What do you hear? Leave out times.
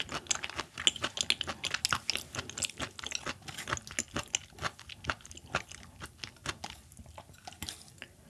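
Close-miked chewing and crunching of seafood, many quick wet bites and crunches one after another.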